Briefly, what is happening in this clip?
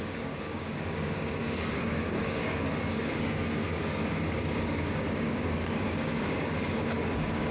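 A steady machine hum runs throughout, with a few sharp metallic clicks and taps from small hand tools working on a brake cylinder held in a steel vise.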